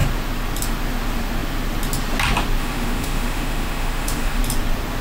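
Several faint, scattered clicks of a computer mouse, the loudest about halfway through.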